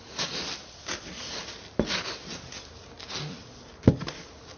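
Gloved hands stirring and scraping loose potting mix and perlite in a cardboard box: a dry rustling with a few sharp knocks and scuffs against the cardboard, the loudest about two seconds in and about four seconds in.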